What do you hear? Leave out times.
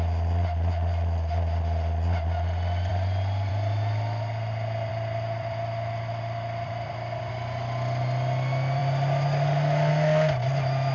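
A Skip Barber formula race car's engine, heard onboard at racing pace.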